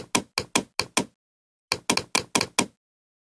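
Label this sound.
computer mouse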